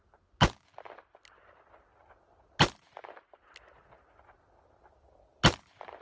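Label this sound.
revolver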